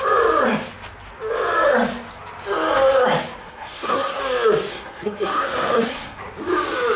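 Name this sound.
dog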